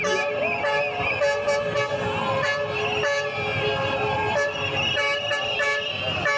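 Several vehicle horns honking, some held and some in short repeated toots, over the voices of a crowd.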